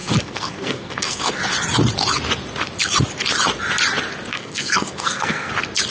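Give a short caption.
Freezer frost being bitten and chewed, giving crisp, irregular crunches and crackles.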